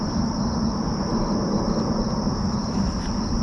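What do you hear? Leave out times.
Crickets chirring in an unbroken, steady high-pitched chorus, over a low background rumble.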